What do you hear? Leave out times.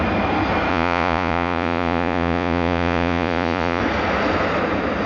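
Tupolev Tu-154M's three Soloviev D-30KU-154 turbofans spooling up to takeoff power.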